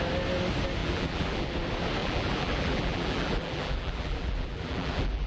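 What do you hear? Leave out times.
Düden Waterfall pouring off the sea cliff into the surf, swollen with muddy water after heavy rain: a loud, steady rush of falling water and breaking waves.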